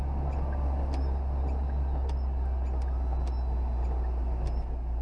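Inside a square-body Volkswagen Gol driving on a wet highway: a steady, loud low drone of its 1.6 CHT engine and tyres on the wet road, with light scattered ticks over it.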